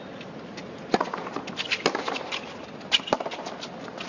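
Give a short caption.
A hard-court tennis rally.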